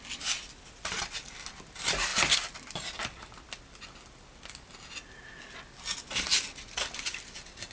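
Foam-board model aeroplane being handled and turned in the hands: irregular scratchy rustling and light clicks and knocks, loudest about two seconds in.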